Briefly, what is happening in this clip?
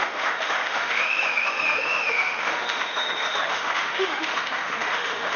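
Theatre audience applauding steadily.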